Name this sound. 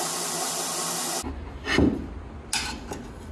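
belt grinder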